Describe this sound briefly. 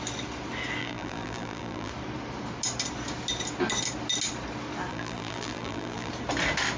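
Scattered light clinks, taps and scrapes of kitchenware as grated Parmesan is brushed off a plate onto a skillet.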